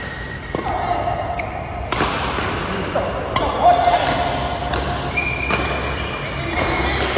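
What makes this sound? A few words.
badminton racket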